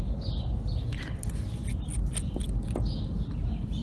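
Outdoor ambience: a steady low rumble with faint bird chirps, and a few light clicks.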